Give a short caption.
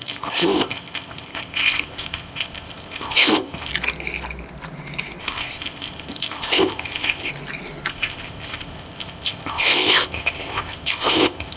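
Black-bean jjajangmyeon noodles being slurped from chopsticks.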